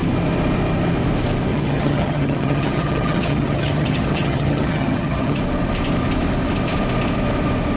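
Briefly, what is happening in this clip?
Cabin sound of a Neoplan/ELBO N4007 city bus on the move: its engine and drivetrain run steadily, their pitch shifting slowly as the bus changes speed.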